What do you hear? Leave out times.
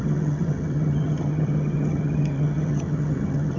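Steady low background rumble.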